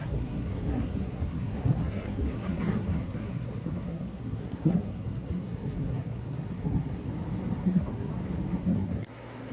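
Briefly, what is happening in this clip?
Electric commuter train running, heard from inside the carriage: a steady low rumble of wheels on the rails with small irregular knocks.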